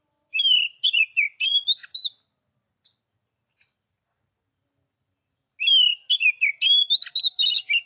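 Oriental magpie-robin (kacer) singing: two phrases of quick, varied whistled notes that slide up and down, the first about half a second in and the second, longer one from about five and a half seconds in, with a couple of faint single notes between them.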